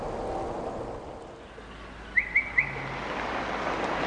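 A bird chirps three quick, rising notes over faint, steady outdoor ambience.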